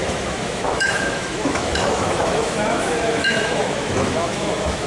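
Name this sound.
kettlebell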